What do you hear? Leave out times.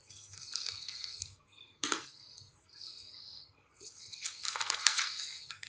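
A notebook's paper page being handled and turned by hand: rustling and crinkling paper.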